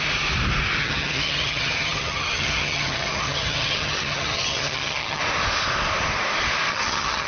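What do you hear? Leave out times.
Boeing 777-300ER's GE90 turbofan engines running at low taxi thrust with a steady jet whine and hiss as the airliner rolls and turns. Gusty wind rumbles on the microphone now and then.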